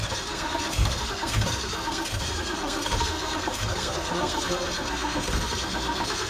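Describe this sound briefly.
Long-stored racing Bronco's engine being cranked on the starter and firing unevenly.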